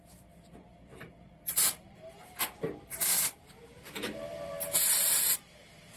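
MIG welder tacking 1/4-inch steel plate: a few brief hissing bursts, then one steady, louder burst of under a second near the end that stops abruptly.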